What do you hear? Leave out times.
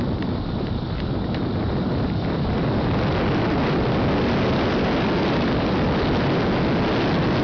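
Heavy wind noise on the microphone of a moving vehicle.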